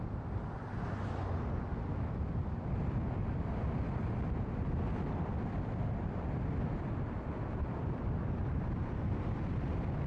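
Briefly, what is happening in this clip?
Wind buffeting the microphone of an action camera held outside a moving car, over steady road noise.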